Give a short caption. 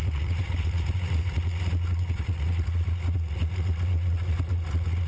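Van's RV-4 light aircraft's piston engine and propeller running at taxi power.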